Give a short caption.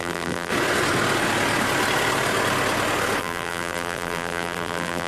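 A vehicle's engine running steadily while driving slowly.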